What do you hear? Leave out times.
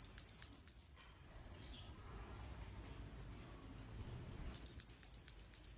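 Flowerpecker (kemade kepala merah) singing.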